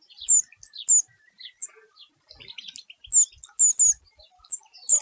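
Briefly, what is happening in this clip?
Small wild finches calling with many short, very high-pitched chirps, often in quick pairs or runs, on and off throughout.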